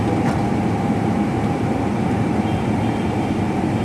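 Steady, loud drone of running machinery, a constant low hum with a few steady whining tones above it.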